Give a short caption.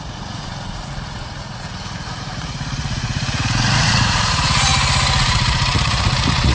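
Dirt bike engines on a gravel road.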